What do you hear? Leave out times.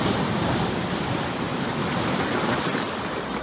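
Sea waves washing and breaking against a shore of rock boulders.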